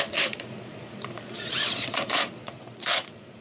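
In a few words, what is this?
impact driver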